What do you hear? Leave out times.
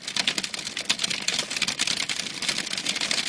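Hail mixed with rain falling steadily: a dense, rapid clicking of hailstones over a hiss of rain.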